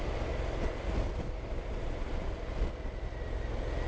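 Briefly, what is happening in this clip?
Honda NC750X motorcycle's parallel-twin engine running steadily at a cruise of about 50 km/h, under a heavy, even rumble of riding noise.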